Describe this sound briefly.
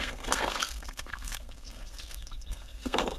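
Hands splashing, scooping and squelching through shallow muddy water and soft mud, in irregular splashes and sloshes while catfish are caught by hand.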